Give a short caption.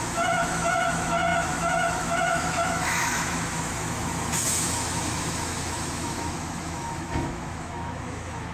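Interior of a Nagoya Municipal Subway 3000 series train car running between stations.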